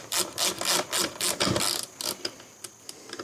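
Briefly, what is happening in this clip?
A 1/4-inch drive ratchet with a 7/16 socket clicking as its pawl slips over the teeth on each back-swing, doing up a 1/4-inch bolt.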